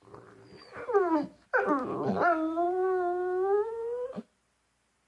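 A dog howling: a low grumble, then a whine that falls steeply in pitch, then one long howl that drops and holds for about two seconds, rising a little near the end before it breaks off.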